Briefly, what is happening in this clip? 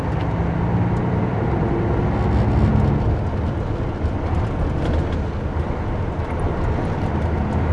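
Scania K124 coach's six-cylinder diesel engine running under way, heard from inside the passenger cabin together with road noise.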